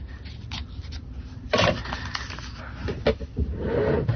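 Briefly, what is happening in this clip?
Handling sounds of a tightly sealed paper envelope being worked at to open it.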